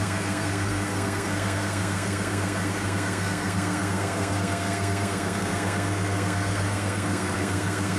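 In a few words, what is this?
washing machine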